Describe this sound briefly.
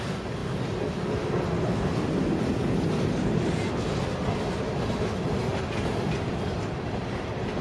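KCS EMD SD70ACe diesel locomotive passing.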